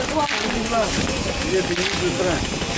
Following a man with a trolley who is trying to sell plants at the bazar. XY.
10 September 2012, ~12:00